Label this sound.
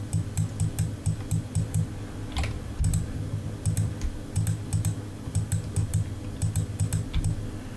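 computer mouse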